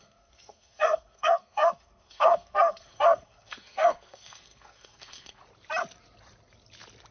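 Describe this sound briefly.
Young beagle hound giving tongue while trailing a rabbit alone.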